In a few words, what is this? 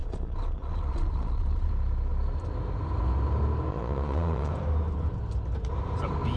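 truck engine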